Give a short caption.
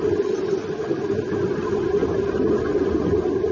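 Steady, muffled underwater noise picked up by a dive camera in its housing.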